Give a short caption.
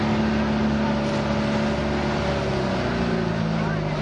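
Motorboat engine running steadily under way, with the rush of wind and water.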